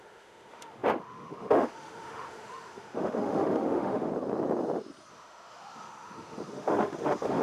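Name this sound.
wind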